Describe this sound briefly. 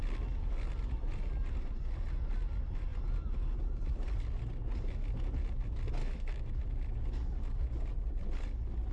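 Jeep Wrangler JLU driving on a dirt trail, heard from a hood-mounted camera: a steady, loud low rumble of wind buffeting the microphone over tyre and engine noise, with scattered small ticks and knocks.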